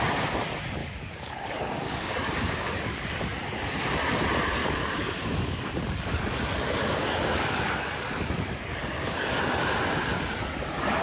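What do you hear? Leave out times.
Small waves breaking and washing up a sandy beach.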